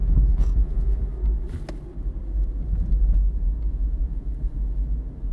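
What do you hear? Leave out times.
Inside the cabin of a BMW i3 electric car on the move: steady low tyre and road rumble.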